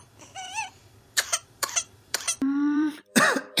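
A whooping cough (pertussis) patient coughing in a run of sharp, separate bursts, with a short wavering whimper about half a second in and a held, pitched sound lasting about half a second near the middle, then more coughing toward the end.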